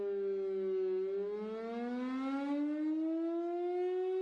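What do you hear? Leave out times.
Federal Signal STL-10 three-phase, single-tone chopper siren sounding an attack signal in a weekly test.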